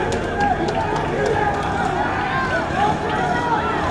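Crowd of street protesters, many voices shouting and calling over one another.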